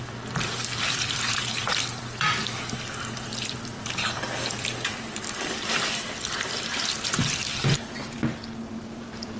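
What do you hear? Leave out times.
A wooden spatula stirs saucy spaghetti in a frying pan with wet, sloppy sounds.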